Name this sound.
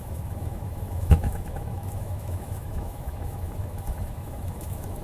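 bicycle ride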